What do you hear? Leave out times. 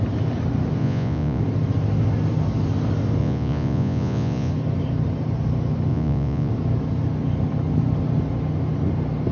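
An engine running steadily, a low even drone.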